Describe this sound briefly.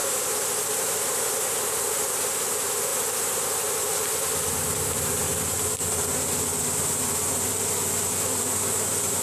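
Steady, dense buzzing of a honey bee swarm as the bees mass on the ground and march into a hive box, drawn in by Nasanov pheromone.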